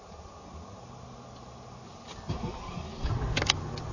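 Mercedes-Maybach S600's twin-turbo V12 being started, heard faintly from inside the cabin. The engine catches about three seconds in, and a low, steady idle takes over.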